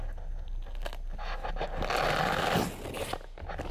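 A fabric winch blanket being handled and opened by hand: rustling and crinkling throughout, with a louder rasping tear lasting about a second, starting about two seconds in.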